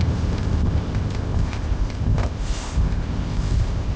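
Car cabin noise while driving on a rain-soaked road: a steady low rumble of engine and tyres, with windshield wipers sweeping the wet glass and a brief swish of spray about halfway through.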